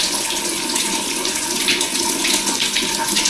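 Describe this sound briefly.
Shower water running steadily, spraying down and splashing onto a tiled floor.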